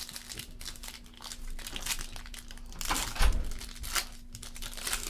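Foil wrapper of an O-Pee-Chee Platinum hockey card pack crinkling and tearing as it is worked open by hand, with a louder rustle and a single low thump a little past halfway.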